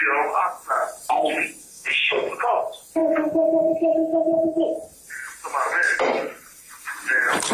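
Indistinct male speech from a recorded jail phone call playing back, with a steady held tone lasting a little under two seconds midway.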